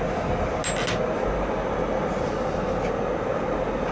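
Two light, sharp clicks of metal tweezers about a second in, a fifth of a second apart, over a steady faint hum.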